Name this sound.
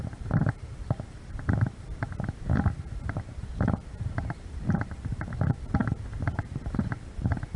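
footsteps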